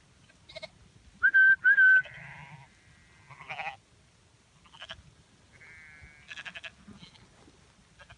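Sheep bleating across an open pasture, with two short, loud whistle notes about one and a half seconds in.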